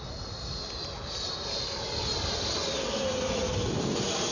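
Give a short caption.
Schubeler 120 mm electric ducted fan of a Sebart Avanti XS model jet flying past.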